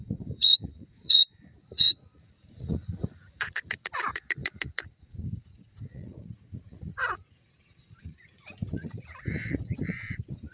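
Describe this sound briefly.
Grey francolins calling.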